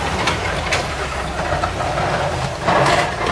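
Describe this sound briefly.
Ram 2500 pickup's engine running at low revs as it plows snow, with scattered clicks and knocks.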